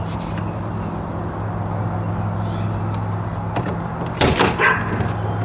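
RV entry door pushed shut onto a newly fitted RV Lock keyless latch: two sharp knocks in quick succession about four and a half seconds in, then a lighter click as the latch catches. The door is being tested to make sure it closes securely, over a steady low hum.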